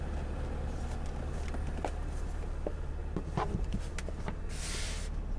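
Handling noise from filming inside a car cabin: a few sharp clicks and knocks about one and a half to four and a half seconds in, and a brief rustle near the end, over a steady low rumble.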